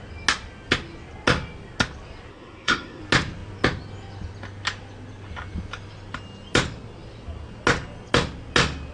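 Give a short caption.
Mallet blows on top of a mountain bike suspension fork's steerer tube, driving a star nut down inside.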